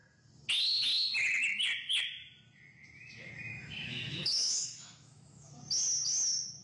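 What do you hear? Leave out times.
Caged orange-headed thrush singing loudly.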